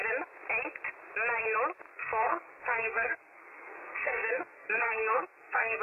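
E11 number station's voice reading single numbers in English at an even pace over shortwave radio. It is heard through a narrow receiver passband, thin and band-limited, with a hiss that rises in the gaps between words.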